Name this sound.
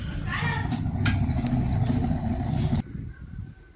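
stove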